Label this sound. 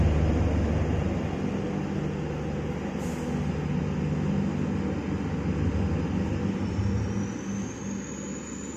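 diesel train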